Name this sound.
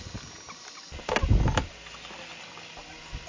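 wood knocks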